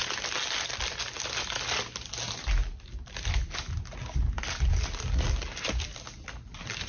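Packaging crinkling and rustling as a set of makeup brushes is handled, with a few dull low knocks from about two seconds in.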